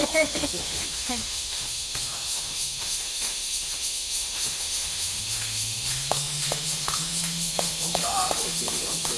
Fuyang Eco Park, Da'an District, Taipei City - Morning in the park
Morning in the park, Many older people in the park, Bird calls, Cicadas cry Frogs chirping
Da’an District, 台北聯絡線, July 2015